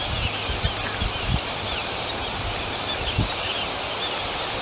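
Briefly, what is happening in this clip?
Outdoor wildlife ambience: a continuous chorus of small, quick chirping bird calls with a faint steady high whine above it, broken by a few soft low thumps.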